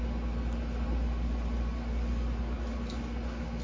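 A steady low mechanical hum with a constant tone, with a few faint light clicks in the last second.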